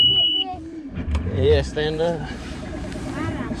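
Bass boat's ignition warning horn giving one steady beep of about half a second as the key is turned, then the outboard motor starting about a second in and running.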